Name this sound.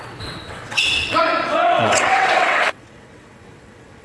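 table tennis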